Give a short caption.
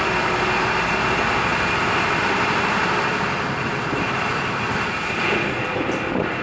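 Interior noise of a DAF MB200 city bus under way: the engine and drivetrain run loudly.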